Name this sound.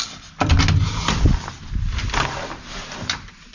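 vehicle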